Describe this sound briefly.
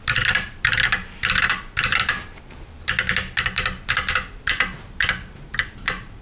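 Typing on a KBD8X MKII tenkeyless mechanical keyboard in its nearly stock build: brass plate, no foam, Holy Panda tactile switches, stock Zeal stabilizers and PBT keycaps, which the builder says has some spring ping. Keystrokes come in runs separated by short pauses.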